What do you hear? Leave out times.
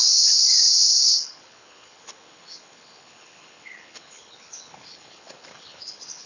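Scattered bird chirps.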